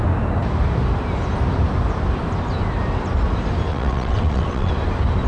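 Outdoor city ambience: wind rumbling on the microphone over distant traffic, with a few faint bird chirps.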